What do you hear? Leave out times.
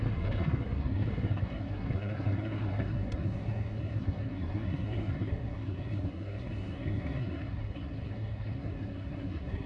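Diesel engine of a CFR 060-DA (LDE2100) locomotive running as the locomotive moves slowly with its train, a steady engine drone that gradually grows fainter.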